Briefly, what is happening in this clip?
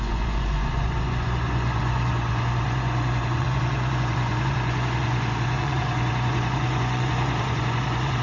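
Small dump truck's diesel engine running steadily at raised revs while the hydraulic hoist tips the loaded bed and the soil slides out.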